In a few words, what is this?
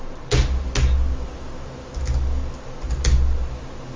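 keyboard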